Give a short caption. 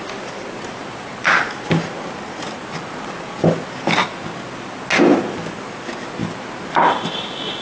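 Wooden rolling pin knocking and clacking on a wooden rolling board while paratha dough is rolled out.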